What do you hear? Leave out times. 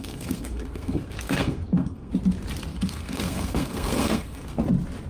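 Clear plastic wrapping crinkling and crackling as it is pulled off a boxed vinyl figure. A few sharper cracks stand out.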